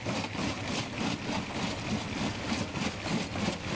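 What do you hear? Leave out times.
Jaw crusher running and crushing stone. A loud, steady machine drone mixed with constant cracking and clattering of rock between the jaws.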